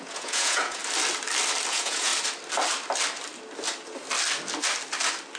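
Sheet of wax paper crinkling and rustling in irregular crackles as it is pressed and creased into a cake pan to line it.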